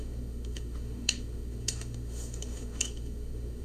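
Small clicks and taps of a diecast toy car's metal base, plastic interior and body being handled and fitted together, three sharper clicks among a few fainter ones, over a steady low hum.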